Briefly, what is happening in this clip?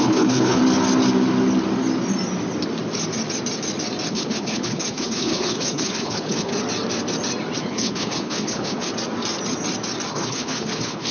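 Aerosol spray paint can being shaken.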